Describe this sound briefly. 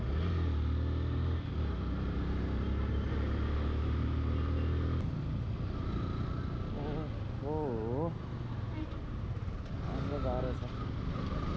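Motorcycle engine running while riding in city traffic.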